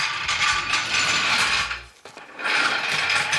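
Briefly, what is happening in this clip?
Aluminum floor jack being rolled across a hard floor.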